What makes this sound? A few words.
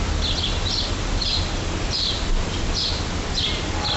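bird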